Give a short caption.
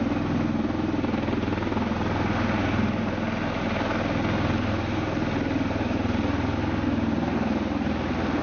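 MV-22 Osprey tiltrotor hovering in helicopter mode, its two large rotors and turbine engines running steadily and loudly with a deep, even rotor sound.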